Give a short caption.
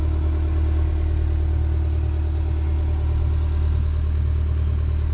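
Fishing trawler's inboard diesel engine running steadily at about 1000 rpm, heard from inside the wheelhouse as a constant low hum.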